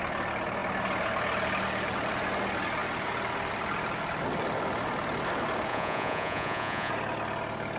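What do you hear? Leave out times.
1952 Case LA tractor's four-cylinder engine running steadily under belt load, driving a 1939 Case threshing machine through a long flat belt. The working thresher adds a steady rattling hiss.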